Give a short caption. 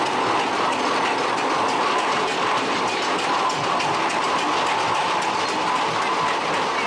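Steam traction engine running steadily as it passes close by, towing a trailer on iron-rimmed wheels.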